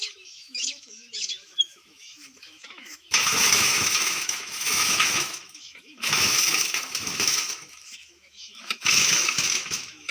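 Metal shovel scraping and digging into soil, three long rasping strokes in the second half.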